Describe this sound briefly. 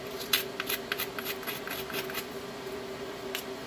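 Hammerstone striking a stone being knapped into a biface.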